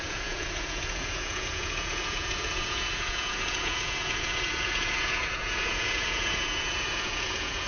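A small motor running steadily, with a thin high whine.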